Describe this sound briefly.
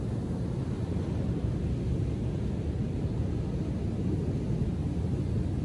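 Storm-stirred Atlantic surf: breaking waves and wash running together into a steady, deep rumble.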